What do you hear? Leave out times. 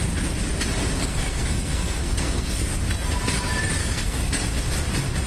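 Covered hopper cars of a freight train rolling past: a steady rumble of steel wheels on the rails, with clickety-clack over the rail joints.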